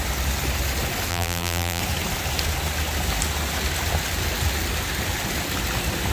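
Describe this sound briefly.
Fountain and water channel running steadily, a continuous splashing hiss, with faint scattered clicks over it.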